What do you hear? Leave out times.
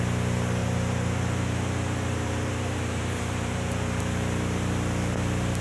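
Steady electrical mains hum with a low buzz and an even hiss, with no other sound: the noise floor of an old film soundtrack transfer.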